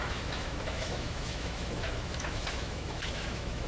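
A few light, irregularly spaced clicks and taps over a low steady room hum.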